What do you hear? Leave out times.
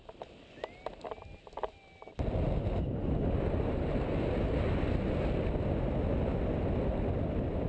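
Wind rushing over the microphone of a paraglider pilot in flight: a loud, steady, low rumble.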